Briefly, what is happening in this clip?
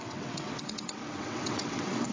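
Marinated chicken breast pieces sizzling and frying in hot oil in a frying pan, with occasional light taps of chopsticks or a spatula on the pan.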